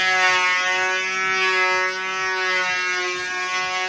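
Makita cordless power planer running with a steady high whine, its pitch sagging slightly now and then as the blades cut a back bevel along the edge of a kitchen end panel.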